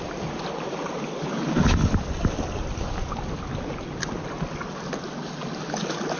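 Wind buffeting the microphone over small waves lapping against shore rocks, with a louder rush about two seconds in.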